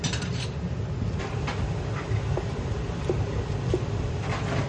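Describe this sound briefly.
Commercial Chinese kitchen noise: a steady low roar of gas wok burners and the extractor fan, with occasional clanks and scrapes of cooking utensils on a wok.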